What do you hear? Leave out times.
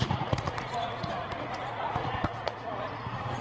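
Volleyball hall ambience: many players' voices talking and calling, with volleyballs being hit and bouncing off the floor in scattered thumps over a steady low hum.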